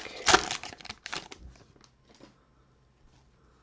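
A foil trading-card pack wrapper being torn open and crinkled by hand: a quick run of sharp crackles that thins out after about a second and a half.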